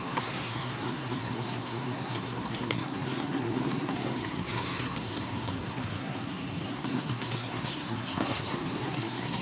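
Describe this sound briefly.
Steady rain falling and trickling, with about seven sharp ticks spread through it, and a few faint, brief chirps from small birds.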